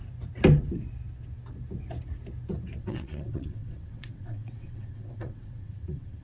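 F-style bar clamp being tightened by its screw handle: one sharp knock about half a second in, then scattered small clicks and ticks of the handle and clamp jaws, over a steady low hum.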